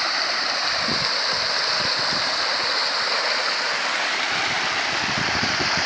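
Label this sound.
sewage outfall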